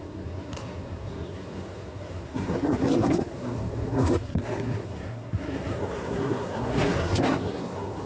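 Honeybees buzzing inside a hive, a wavering hum that comes up in the second half. The bees are clustered on dry sugar fed to them in winter. A few knocks sound around two and a half to four and a half seconds in and again near the end.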